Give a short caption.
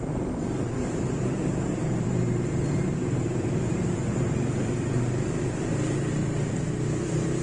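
Small motorcycle's engine running steadily as it is ridden, its pitch holding fairly even throughout.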